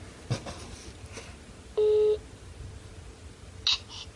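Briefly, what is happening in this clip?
Mobile phone placing a call.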